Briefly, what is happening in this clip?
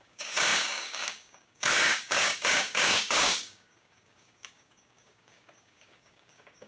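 Cordless impact driver run in short trigger pulls on the bolts of an NP231 transfer case housing.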